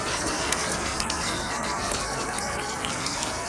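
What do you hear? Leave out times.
Steady, even hiss with faint scattered crackles, slowly fading.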